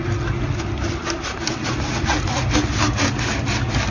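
Plastic boiler flue terminal scraping and clicking in its wall sleeve as it is slid out by hand: a run of short, irregular rasping rubs over a steady low hum. The flue section is loose when it should be fixed in place.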